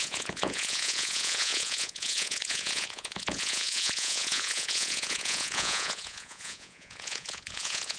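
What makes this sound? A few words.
card pack wrapper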